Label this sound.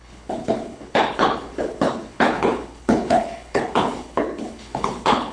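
knocks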